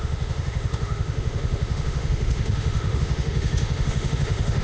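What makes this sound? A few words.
motorcycle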